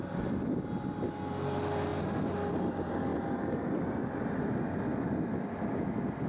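Wind buffeting the microphone, a loud uneven low rumble. A steady engine hum sounds under it from about a second and a half to two and a half seconds in.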